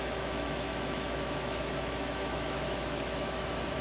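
TIG welding arc on thin stainless steel exhaust tubing, pulsed at 30 pulses per second, giving a steady hiss with a low hum under it.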